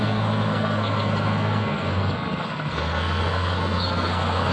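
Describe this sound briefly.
Heavy diesel engine of earthmoving machinery running steadily with a low, even drone, which dips briefly a few times.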